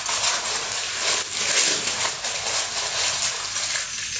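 A sheet of baking paper rustling and crinkling as it is pressed and smoothed into a metal baking tray, a steady dense crackle throughout.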